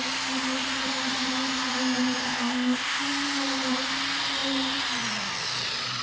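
Electric concrete vibrator running steadily in wet concrete, then switched off about four and a half seconds in, its motor hum falling in pitch as it winds down.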